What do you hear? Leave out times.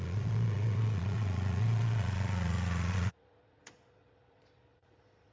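Polaris RZR XP 1000's engine revving up and down several times.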